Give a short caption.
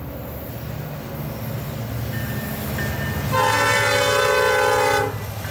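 Freight diesel locomotive horn sounding four blasts: long, short, long.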